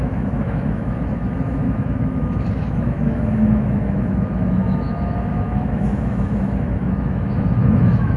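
Steady low rumble of distant heavy machinery, with faint whines gliding up in pitch around the middle.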